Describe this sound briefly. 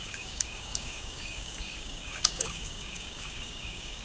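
Black bear wallowing in a shallow pool: water sloshing and splashing in short bouts.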